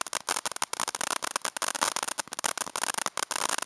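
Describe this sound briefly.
Ground fountain firework hissing and crackling in a dense, unbroken stream of small pops as it sprays sparks.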